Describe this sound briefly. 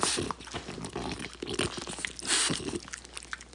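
French bulldog crunching and chewing a small piece of bread crust taken from a hand, in irregular crunches throughout.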